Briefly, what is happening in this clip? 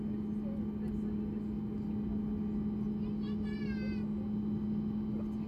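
Cabin noise of a Ryanair Boeing 737 taxiing after landing: the jet engines at taxi power make a steady rumble with a constant low hum.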